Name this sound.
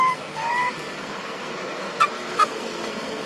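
monkey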